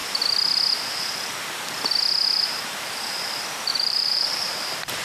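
Insects calling: three short, high, pulsed buzzes about two seconds apart over a faint steady high trill.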